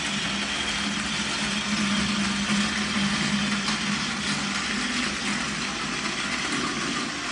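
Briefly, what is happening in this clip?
Plarail TS-24 Caitlin battery-powered toy train running laps on plastic track: a steady small-motor whine with wheel rattle.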